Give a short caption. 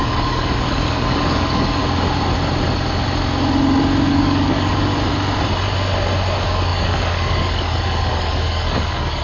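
BMW R 1200 GS boxer-twin engine running while riding at road speed, mixed with steady wind and road noise; the engine note shifts in pitch a few times as the throttle changes.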